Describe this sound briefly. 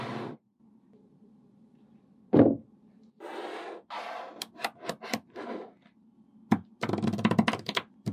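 Small magnetic balls clicking as they snap onto one another, in irregular runs of sharp clicks alternating with longer stretches of rapid rattling.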